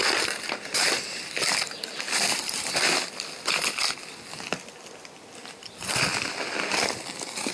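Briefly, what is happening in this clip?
Footsteps crunching irregularly over charred debris and ash from a burnt-out house.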